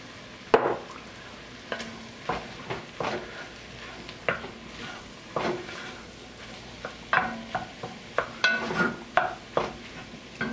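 Wooden spoon stirring flour into butter and vegetables in an enamelled pot, working up a roux: irregular scrapes and knocks of the spoon against the pot, the sharpest about a second in, over a steady low sizzle of the cooking.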